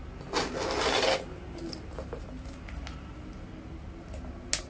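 Zipper on a small Louis Vuitton cosmetic pouch pulled in one stroke of just under a second, followed by a few light handling clicks and rubs, with one sharper click near the end.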